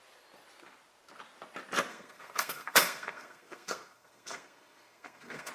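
Door hardware working: a series of clicks, knocks and rattles from a lock and handle, with one sharp knock about three seconds in.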